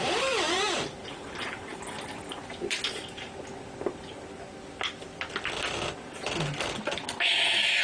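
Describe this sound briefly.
A person chugging a 12-ounce can of beer: gulping and swallowing, with scattered clicks from the aluminium can.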